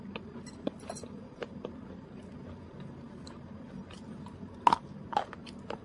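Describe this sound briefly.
Close-miked mouth sounds of someone eating.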